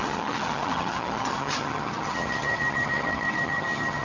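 Tram door-closing warning: a high beeping tone starts about halfway through and keeps going, over the steady hum of the tram standing at the stop. A few light clicks come before it.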